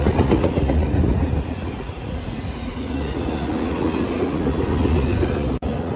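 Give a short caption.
Freight train's well cars rolling past close by.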